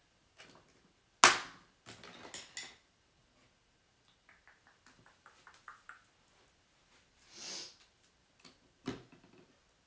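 Handling noises: a sharp knock about one and a half seconds in, then a short clatter, a run of quick faint ticks in the middle, a brief hiss, and another knock near the end.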